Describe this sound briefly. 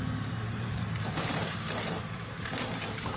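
Hydraulic excavator's diesel engine running steadily under work, with several sharp knocks and clanks scattered through.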